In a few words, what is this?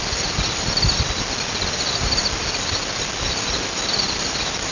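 insects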